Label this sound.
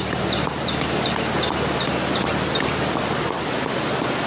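mortar and pestle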